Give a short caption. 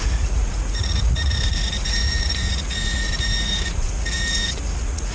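Metal detector beeping in short, uneven bursts of a single high tone while pinpointing a target in the side wall of a dig hole.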